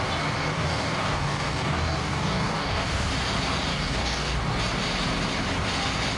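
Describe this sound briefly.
Metal lathe running, its chuck spinning a Yamaha RX King right-side clutch cover while it is turned flat, in a steady mechanical noise. The cover is warped and has been letting engine oil seep.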